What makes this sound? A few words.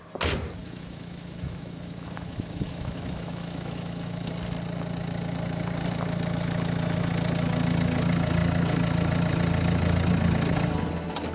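car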